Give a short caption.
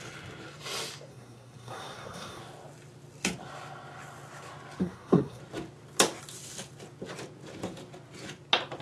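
Cardboard firework tube being peeled and torn apart by hand: paper rubbing and tearing.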